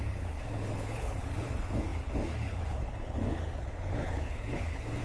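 BMW F 850 GS parallel-twin engine running steadily at low speed as the motorcycle wades through knee-deep flood water, with the rush and splash of water around the bike.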